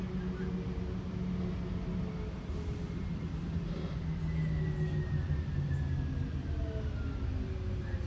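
TriMet MAX light rail train's traction motors whining as it slows for a stop, several motor tones falling steadily in pitch over a constant rumble of the wheels on the rails.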